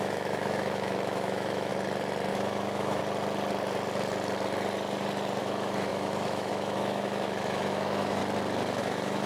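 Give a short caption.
Petrol walk-behind lawn mower engine running at a steady pitch while cutting tall grass.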